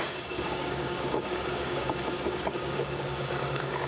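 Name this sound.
machine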